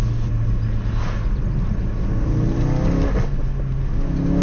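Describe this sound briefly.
Car engine heard from inside the cabin, driven through curves: it runs steadily.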